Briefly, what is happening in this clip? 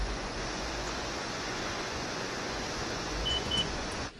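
Soundtrack of a TV medical drama's operating-room scene.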